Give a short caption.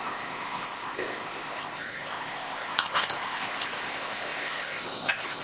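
Kitchen food-preparation sounds.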